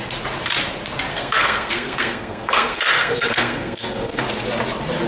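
Carrom striker flicked across the wooden board and clacking into the carrom men: a series of sharp wooden clicks, the loudest about one and a half seconds in, with more pieces knocking together after it.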